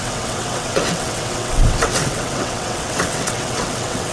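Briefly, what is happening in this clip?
Kitchen knife slicing a green bell pepper on a plastic cutting board.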